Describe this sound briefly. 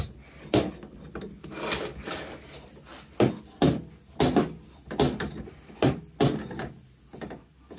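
Wilton 9300 bullet bench vise being cranked by hand: the steel sliding T-handle knocks and clacks against the cast-iron screw hub as the jaws close and open again.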